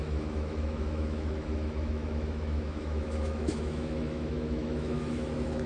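Steady low hum of a newly installed A.O. Smith electric water heater just switched on, its heating element starting to heat the water.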